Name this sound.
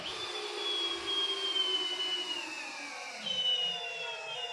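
cordless drill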